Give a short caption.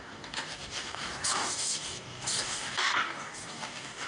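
Handling noise from a phone being moved about: rubbing with irregular knocks and scrapes.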